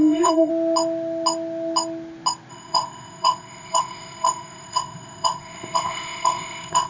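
An alto saxophone's final held note fades out over the first two and a half seconds, leaving a metronome clicking steadily at two ticks a second. A faint rustle comes near the end.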